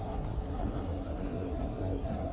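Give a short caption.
A Doha Metro train running along its track, heard from inside the front car: a steady low rumble of wheels on rail.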